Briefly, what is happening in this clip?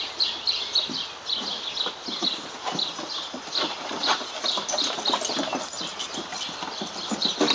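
Dogs' paws and claws clicking and scuffing on wooden deck boards as a large bloodhound and Lab puppies move about, over a fast, steady, high-pitched ticking pattern.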